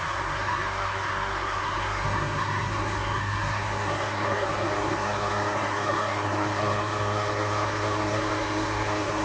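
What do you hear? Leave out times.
Live-steam model steam engine running fast and steady on 1 bar of steam, a dense mechanical whir.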